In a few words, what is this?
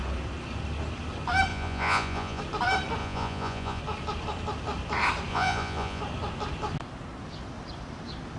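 animal call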